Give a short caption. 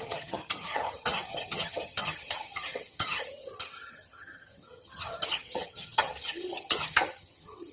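A metal ladle scraping and clinking against a metal kadai as urad dal and chana dal are stirred in oil.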